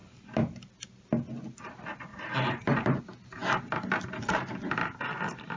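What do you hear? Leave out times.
Channel-lock pliers and an adjustable wrench clicking and scraping on an aluminium AN hose fitting as its nut is tightened, with irregular knocks of the tools and fitting against a wooden tabletop.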